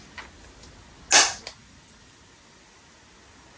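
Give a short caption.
Slime being pressed and folded by hand, giving sharp clicking pops as air pockets burst.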